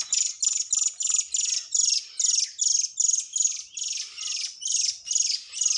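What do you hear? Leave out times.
Oriental magpie-robin (kacer) calls.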